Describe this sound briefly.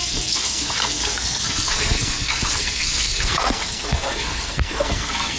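Kitchen faucet running steadily into a stainless steel bowl while cut fish pieces are rinsed by hand.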